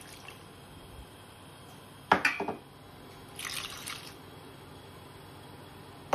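Milk poured from a jug into a steel pot of sliced potatoes, a steady liquid pour with a short sharp clink about two seconds in and a hissier splash near the middle.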